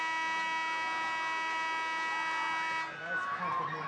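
A single steady horn blast lasting about three seconds that starts and cuts off sharply, with crowd voices underneath.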